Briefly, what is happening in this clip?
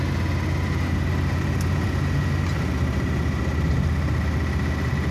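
Ford 6.9-litre V8 diesel engine running under load while the truck is driven, heard from inside the cab.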